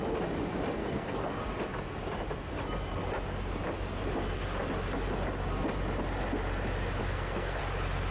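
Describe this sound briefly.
Vintage passenger cars of a steam-hauled train rolling past at close range, with a steady rumble of steel wheels on rail and repeated clicking as the wheels cross the rail joints.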